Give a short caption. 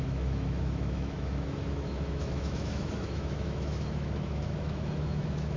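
Scania DC9 9-litre six-cylinder diesel of a Scania K94UB bus under way, heard from inside the cabin over road noise.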